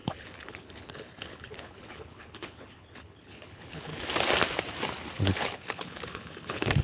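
Footsteps and rustling through dense leafy undergrowth: twigs crackle and snap underfoot, and a loud brushing of leaves comes about halfway through, with a couple of dull thuds near the end.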